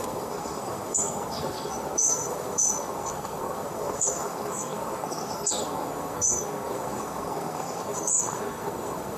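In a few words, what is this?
great tit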